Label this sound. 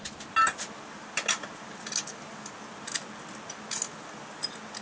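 machine tool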